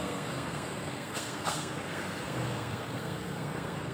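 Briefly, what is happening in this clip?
A heavy truck's engine running close by, slowly fading away.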